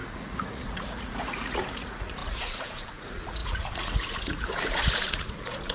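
Water splashing and sloshing at the rocky bank as a hooked catfish churns at the surface, with two brief louder splashes about two and a half and four and a half seconds in.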